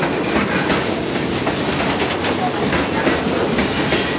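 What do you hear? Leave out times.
Freight train's boxcars and tank cars rolling past at close range: a steady rumble with the wheels clattering over the rail joints.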